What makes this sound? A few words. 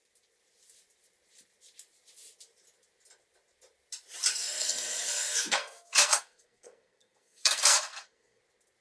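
power drill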